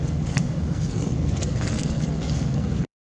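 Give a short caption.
Steady wind buffeting the microphone.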